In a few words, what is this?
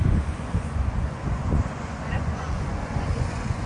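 wind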